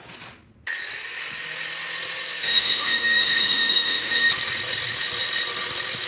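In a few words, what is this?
angle grinder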